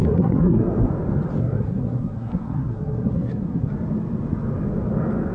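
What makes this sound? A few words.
engine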